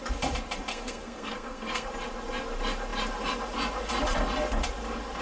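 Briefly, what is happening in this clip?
A honeybee colony buzzing in a steady hum inside a ceiling cavity that has just been opened. Scattered crackles and rustles run through it.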